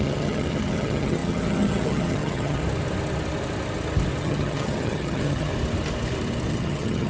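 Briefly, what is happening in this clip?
BMW X5 xDrive35i's turbocharged 3.0-litre inline-six idling steadily and smoothly under the open bonnet.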